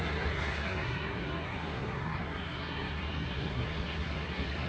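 Truck engine idling, a steady low drone with an even noise over it.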